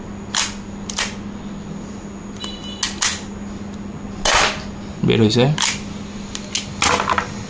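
UDL TTI Combat Master manual toy pistol being worked by hand: a series of sharp mechanical clacks and snaps from its slide and action, irregularly spaced, the loudest about halfway through.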